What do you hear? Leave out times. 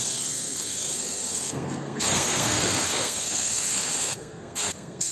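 Compressed-air water spray hissing steadily from a pneumatic air washing gun, with a few brief breaks.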